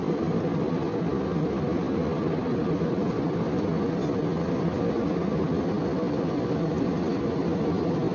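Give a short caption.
Steady cabin noise of a jet airliner in flight, the engines and airflow heard from a window seat over the wing: an even, low-pitched roar with a faint steady hum and no change throughout.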